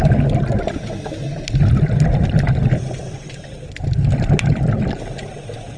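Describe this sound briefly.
Underwater sound through a GoPro Hero 3's waterproof housing.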